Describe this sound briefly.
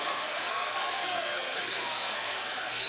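Arena crowd chatter: a steady murmur of many voices in the stands, with no single voice or impact standing out.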